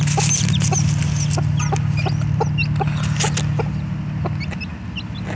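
Broody hen sitting on her newly hatched chicks, clucking low and steadily at about three clucks a second, with faint high chick peeps.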